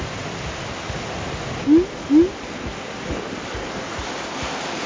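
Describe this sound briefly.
Ocean surf washing and breaking, with wind on the microphone.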